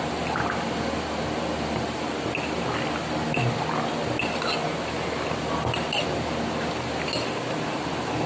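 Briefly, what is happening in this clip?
Metal spoon clinking and scraping inside a plastic cup while scooping out bread soaked in a drink: scattered light clinks at irregular intervals.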